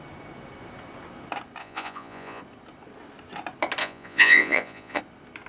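Scattered light clicks and knocks, then an old wooden drawer dragged open with a short scraping squeak, the loudest sound, about two-thirds of the way in. A few soft taps follow as a hand rummages inside the drawer.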